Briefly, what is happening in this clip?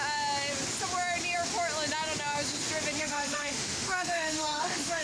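Waterfall pouring close by, a steady, loud rush of falling water heard from just behind the falling curtain. A woman's voice talks over it throughout.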